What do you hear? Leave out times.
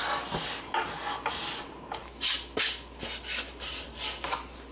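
Parts of a Hoop Master hooping station being handled.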